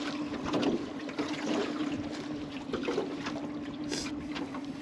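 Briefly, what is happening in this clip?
Boat motor running with a steady hum while water slaps against the aluminum hull, with wind on the microphone.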